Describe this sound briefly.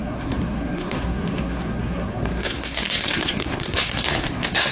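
Wrapper of a Topps Star Wars Card Trader trading-card pack being torn open and crinkled by hand.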